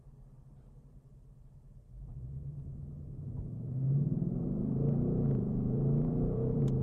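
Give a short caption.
Ford Mustang GT's 5.0-litre V8, heard from inside the cabin, rumbling low and steady at light throttle.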